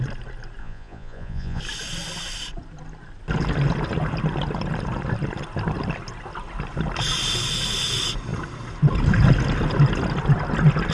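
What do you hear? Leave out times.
Scuba diver breathing through a regulator underwater.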